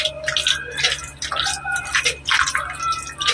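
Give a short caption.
A hand squishing and kneading chicken pieces in a thick, wet yogurt-and-spice marinade in a glass bowl: faint, irregular wet squelches.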